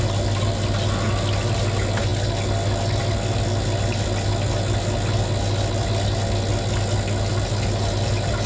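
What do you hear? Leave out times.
Cylinder honing machine running with honing oil flooding the bore, in the final stage of honing the bore to size.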